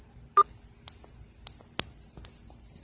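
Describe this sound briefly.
Insects calling in a steady high-pitched trill.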